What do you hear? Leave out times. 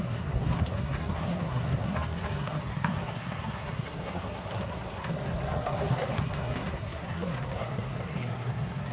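Vehicle driving along a sanctuary track: a steady low rumble of motor and tyres, with wind buffeting the microphone and scattered small clicks and rattles.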